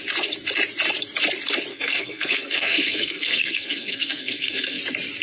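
Dog lapping water from a stainless steel bowl: quick, irregular wet laps and splashes, several a second.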